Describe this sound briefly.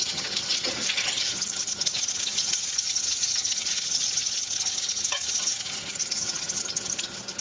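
Hot oil sizzling around paçanga börek rolls in a frying pan as they are lifted out with metal tongs.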